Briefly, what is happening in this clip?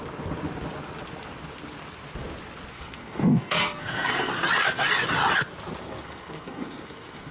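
Thunderstorm.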